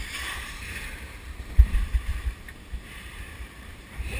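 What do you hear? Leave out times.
Wind buffeting an action camera's microphone while skiing downhill.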